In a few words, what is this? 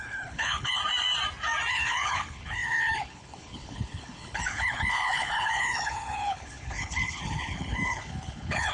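rooster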